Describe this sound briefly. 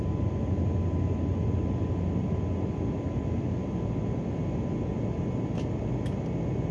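Steady engine and airflow noise inside the cabin of an Airbus A321neo climbing after takeoff, its Pratt & Whitney PW1100G geared turbofans running at climb power. A thin steady whine sits over the dense rushing noise.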